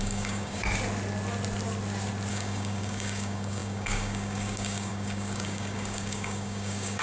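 Wooden rolling pin handled over dough on a plastic-covered board, giving a few sharp knocks. The loudest knock comes near the end as it is set down on a plastic tray. A steady low hum runs underneath.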